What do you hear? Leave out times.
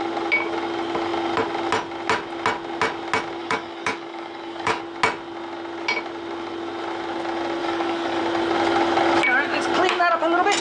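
A forge blower runs with a steady hum and fire noise.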